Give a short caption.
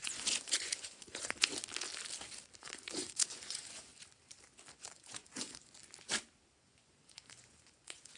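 Hands squeezing and kneading thick glossy slime, giving irregular sticky clicks and crackles, with short pauses between handfuls.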